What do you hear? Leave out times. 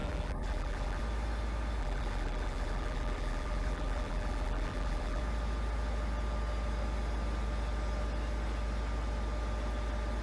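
Diesel railcars running in a station.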